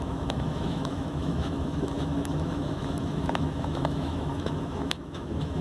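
Heavy diesel engine of a wheel loader running steadily under load as it drives its bucket into a gravel pile, with wind on the microphone and a few light ticks scattered through it.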